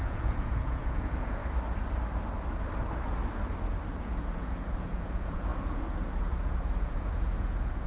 Cologne, Riehl, An der Schanz - Traffic
A tram leaving, cars passing by, a plain flying over, another tram arriving and leaving